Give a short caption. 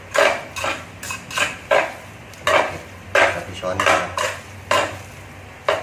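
Chopsticks and a spoon clinking and scraping against an electric pot while stirring and lifting instant noodles.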